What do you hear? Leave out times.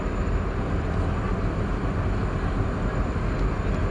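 Boat engine running steadily with a low hum, heard from inside the cabin, under the rushing noise of rough sea and wind against the hull.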